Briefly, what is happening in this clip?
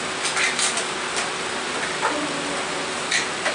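Screwdriver clicking and ticking as it tightens screws into the plastic casing of an Orpat basic telephone.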